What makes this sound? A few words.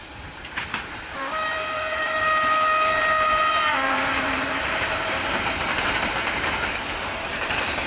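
train horn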